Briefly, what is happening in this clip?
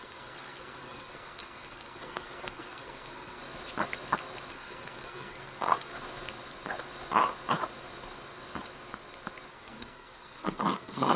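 A Chihuahua gnawing a dried calf neck bone.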